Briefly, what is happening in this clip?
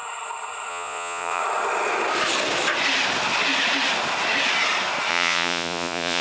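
Passenger train headed by a ČD class 362 electric locomotive approaching.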